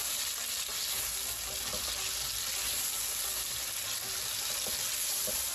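Chicken pieces frying in oil and spices in a black karahi, sizzling steadily while a wooden spatula stirs and turns them, with faint scrapes and taps of the spatula against the pan.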